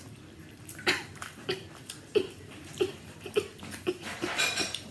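A young child's quiet mouth and breath sounds, short and spaced about half a second apart, ending in a breathy laugh near the end.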